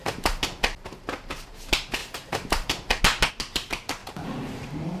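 A fast run of sharp clicks or taps, several a second, stopping about four seconds in.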